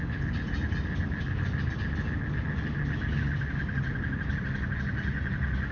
大安森林公園, Taipei City, Taiwan - Frogs chirping
in the Park, Bird calls, Frogs chirping
Zoom H2n MS+XY